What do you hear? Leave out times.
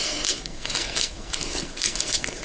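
Small plastic bags of diamond-painting drills crinkling and rustling in irregular little crackles as they are slid across a tabletop.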